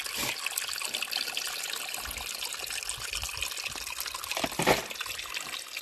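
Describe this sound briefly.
A small stream of water trickling and burbling over gravel and rocks, running steadily.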